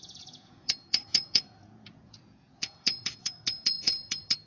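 Light taps of a metal tool, each with a short bright metallic ring, driving the new crankshaft oil seal fully home in its bore. A group of four taps comes about a second in, then a faster run of about nine, some five a second.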